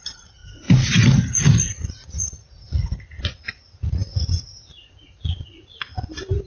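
Scattered light clicks and knocks from handling a scooter's centrifugal clutch plate and its small metal parts by hand, with a louder scuffing sound about a second in. Small birds chirp faintly in the background.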